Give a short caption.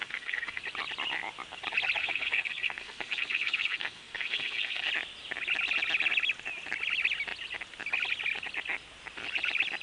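Black stork chicks calling.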